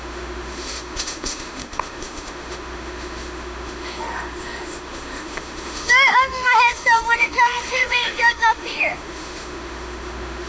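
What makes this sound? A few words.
voice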